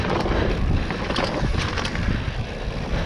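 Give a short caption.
Mountain bike riding fast down dirt singletrack: wind rushing over the camera microphone over the steady noise of tyres on dirt, broken by several sharp knocks and clatters as the bike hits bumps.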